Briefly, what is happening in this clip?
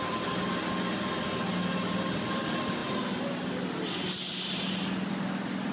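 Large forklift's engine running steadily, its pitch shifting a couple of times as it works.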